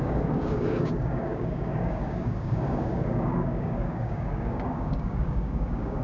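Wind buffeting an outdoor microphone: a steady, low, fluctuating rumble.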